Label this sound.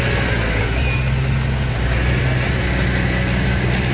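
reversing alarm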